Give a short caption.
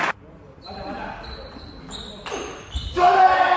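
Celluloid-style table tennis ball clicking off rackets and pinging on the table in a rally.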